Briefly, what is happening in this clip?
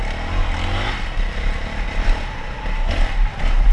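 Dirt bike engine running under load as it is ridden, its revs rising and falling again and again as the rider opens and closes the throttle.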